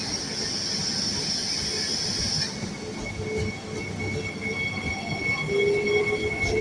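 Double-deck regional train rolling slowly along the platform track, a high hiss at first. About two and a half seconds in, its wheels start a steady high squeal on the rails, joined near the end by a lower, slowly rising squeal.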